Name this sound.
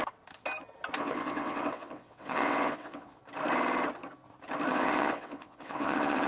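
sewing machine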